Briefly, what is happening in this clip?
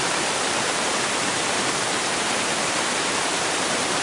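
Top Fuel dragster's supercharged nitromethane V8 running during a pit warm-up, heard only as a steady, harsh hiss that overwhelms the microphone, with no engine note or rhythm coming through.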